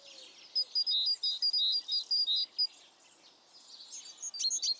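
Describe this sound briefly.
Songbirds singing.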